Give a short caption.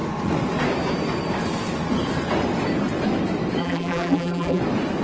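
Loud, steady mechanical rumbling noise with a few faint clicks.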